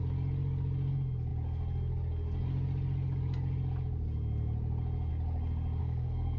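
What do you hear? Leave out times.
A Mitsubishi Pajero's engine runs steadily under load, heard from inside the cab, as it backs up towing a stuck pickup on a tow strap.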